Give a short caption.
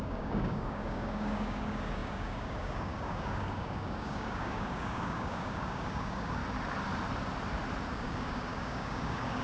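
Steady city street ambience: road traffic running past, a continuous low hum of cars with small swells as vehicles pass.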